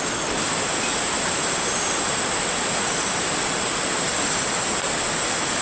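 Steady rushing of water, an even roar that does not change, with a thin, steady high insect drone over it. A faint click about five seconds in.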